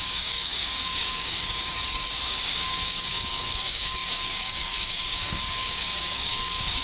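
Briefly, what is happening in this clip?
Electric sheep-shearing handpiece on an overhead drive running steadily while cutting fleece from a sheep, a continuous hissing buzz with a steady tone running through it. Occasional low knocks sound under it.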